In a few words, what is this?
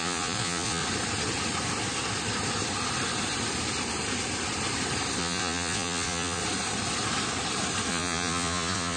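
noise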